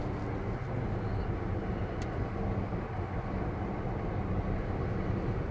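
Steady road and tyre noise heard inside the cabin of a Tesla Model S P85D electric car cruising at about 47 mph.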